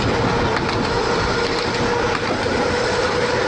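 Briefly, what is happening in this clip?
Narrow-gauge electric tramcar running along the track: the traction motors whine, rising steadily in pitch as the tram picks up speed, over the rumble of the wheels on the rails with scattered clicks.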